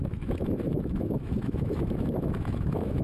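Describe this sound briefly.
Mountain bike rolling down a loose gravel road: tyres crunching over stones and the bike rattling with a steady run of small clicks and knocks.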